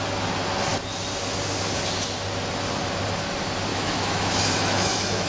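Automatic vertical liquid sachet packing machine running, forming, filling and sealing milk pouches: a steady mechanical noise over a constant low hum.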